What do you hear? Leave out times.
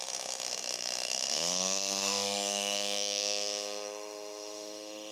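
Opposed-twin two-stroke engine of a radio-controlled Yak-54 aerobatic model plane in flight.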